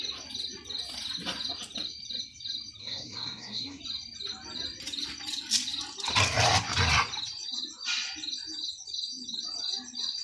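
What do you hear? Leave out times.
Crickets chirping in a steady, rapidly pulsing high trill.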